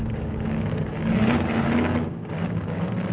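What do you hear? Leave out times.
Race car engines accelerating, their pitch climbing in steps.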